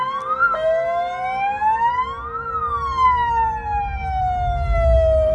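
Ambulance siren wailing in slow up-and-down sweeps. About half a second in it drops suddenly back to its low pitch, then climbs and falls again. Low vehicle rumble underneath.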